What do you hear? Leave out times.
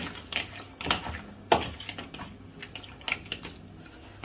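Raw chicken pieces being mixed by hand in a wet marinade in a plastic bowl.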